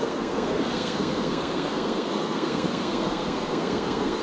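Shallow stream running over a rocky riffle: a steady rush of flowing water.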